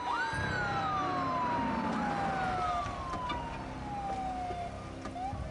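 Police car sirens wailing: long overlapping wails, each rising quickly and then falling slowly, dying away near the end.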